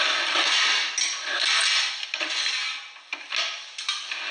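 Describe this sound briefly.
Mild steel sheet being cut on a hand-operated notcher and handled on a metal bench top.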